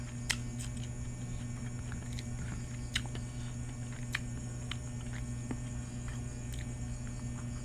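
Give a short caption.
A person chewing food close to the microphone: scattered soft mouth clicks and smacks, a few of them sharper, over a steady low hum.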